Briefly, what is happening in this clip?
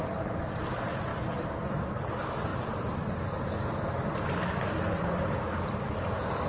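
Harbour ferry passing, its engine a steady low drone.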